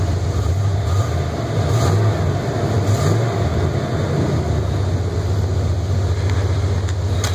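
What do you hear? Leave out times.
Ford 351 Windsor V8 idling steadily in Park, heard from inside the van's cab, with a few light clicks along the way.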